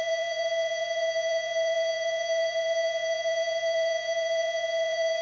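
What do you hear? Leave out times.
Siren sounding a loud, steady tone held at one pitch, unwavering, in a siren test.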